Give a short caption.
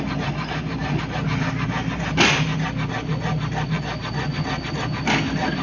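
Sany SY55C mini excavator's diesel engine running steadily as it digs and lifts soil, with several sharp clanks and scrapes of the bucket and arm working.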